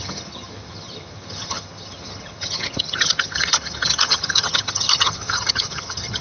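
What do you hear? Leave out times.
A dog chewing and crunching a raw fish.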